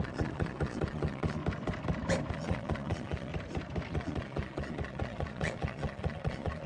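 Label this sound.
stationary engine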